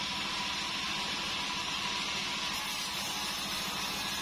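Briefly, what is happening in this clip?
Large vertical sawmill band saw running steadily while its blade cuts lengthwise through a thick wooden slab fed by hand, a constant machine hum with a faint whine over it.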